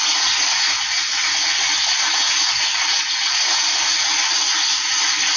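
A steady rushing hiss, like static or running water, starting just after the opening.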